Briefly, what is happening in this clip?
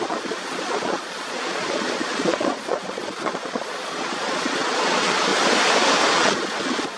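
Niagara Falls pouring over its brink.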